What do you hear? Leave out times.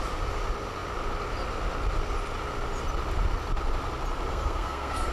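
Heavy diesel machinery running on an earthworks site: a hydraulic excavator and a loaded Scania dump truck.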